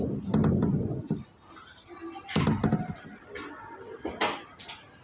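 Handling noises from a mangalsutra (a beaded necklace chain) being held and worked with the fingers: rustling and rubbing, with sharp clicks about two and a half seconds in and again near the end.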